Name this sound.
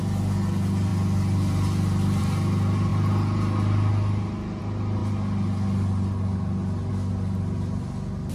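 hum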